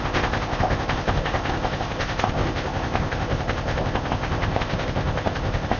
Steam Train Climbs to Torpantau - Brecon Mountain Railway, Merthyr Tydfil, Wales, UK
A ride on the preserved narrow steam train as it climbs up to the lonely station at Torpantau in The Brecon Beacons National Park. Recorded with a Sound Device Mix Pre 3 and 2 Senhheiser MKH 8020s while standing on the front observation platform of the first coach immediately behind the engine.
Cymru / Wales, United Kingdom, 16 July 2019